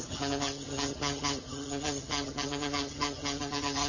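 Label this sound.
vehicle horn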